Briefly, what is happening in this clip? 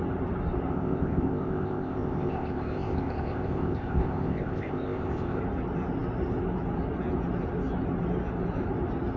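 Steady outdoor din of indistinct crowd voices mixed with a low machinery hum.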